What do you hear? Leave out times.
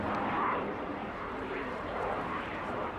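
Jet engines of a Messerschmitt Me 262 replica in flight: a steady jet rush that swells and eases slightly as the aircraft moves.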